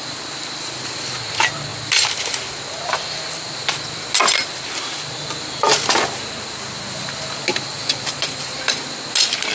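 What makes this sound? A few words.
clicks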